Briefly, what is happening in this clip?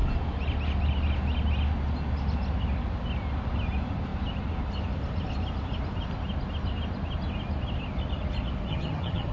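Many birds chirping over a steady low rumble from a distant approaching diesel locomotive.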